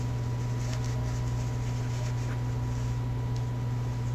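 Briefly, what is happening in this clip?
Soft scratchy rustling of a terry-cloth bath towel as its rolled tips are pulled out by hand, heard over a steady low electrical hum with a faint high tone.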